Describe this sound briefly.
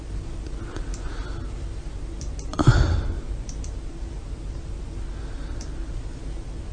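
A few faint computer mouse clicks over a steady low hum of room tone.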